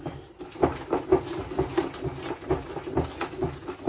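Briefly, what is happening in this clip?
Homemade liquid soap being stirred by hand in a plastic bucket.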